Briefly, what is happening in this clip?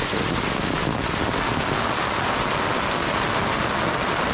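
Heavy monsoon rain falling steadily on trees and a wet dirt road, an even hiss with scattered drop patter.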